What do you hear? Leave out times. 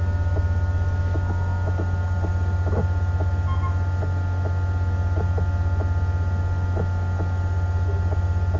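Steady low electrical and machine hum from the lab equipment running the rotating tank.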